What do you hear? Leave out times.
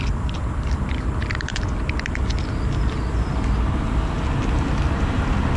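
Cat chewing dry kibble close up, with scattered sharp crunches, over a steady low rumble.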